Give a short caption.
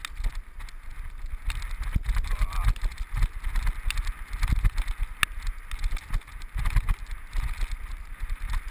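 Mountain bike riding down a grassy dirt trail: tyres rolling over rough ground with the bike rattling and clicking over bumps, and wind rumbling on the microphone.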